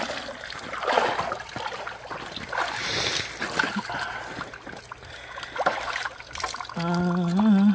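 Water sloshing and splashing in an outdoor cold-water tank as a man moves in it, in irregular bursts. About six and a half seconds in, a man's voice gives one drawn-out call lasting about a second, the loudest sound here.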